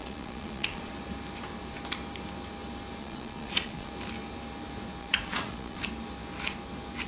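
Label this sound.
carving tool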